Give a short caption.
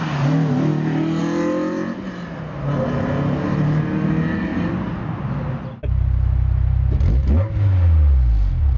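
Honda S2000 four-cylinder engine through a Fujitsubo Legalis R Type S exhaust, revving again and again with the pitch rising and falling. It comes in three takes separated by abrupt cuts.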